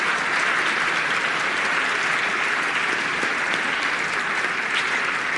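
A large seated audience applauding, a steady round of clapping.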